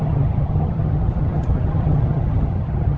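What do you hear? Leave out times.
Scania R520 truck driving along: a steady low engine rumble under a constant wash of road and tyre noise.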